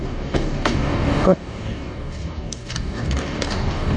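Small clicks and rattles of a small object being handled, with one sharper click about one and a half seconds in and a quick run of faint ticks later, over a steady low hum.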